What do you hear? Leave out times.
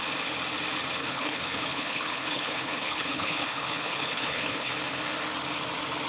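Motorized LEGO model of a Toyota 4A-GE engine running steadily: its electric motor turning the crank, 2x2 LEGO pistons and belt-driven cam pulleys, making a steady mechanical hum with several pitched tones.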